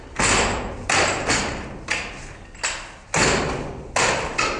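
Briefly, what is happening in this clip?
Wing Tsun wooden dummy (mook yan jong) being worked by hand: forearms and palms knock on its wooden arms and trunk in quick, irregular runs of sharp knocks, each ringing briefly, with short pauses between the runs.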